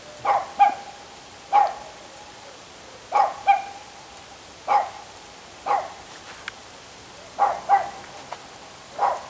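A dog barking repeatedly in short, irregular barks, often two in quick succession.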